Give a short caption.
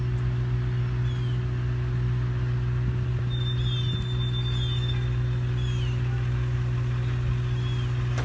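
A steady low engine drone, unchanged throughout.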